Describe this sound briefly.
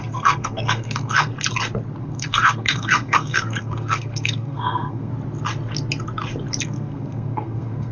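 Close-miked chewing of a mouthful of tuna sashimi wrapped with greens.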